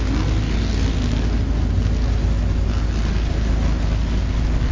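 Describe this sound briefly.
Helicopters running on the ground, their engines and rotors making a loud, constant low rumble.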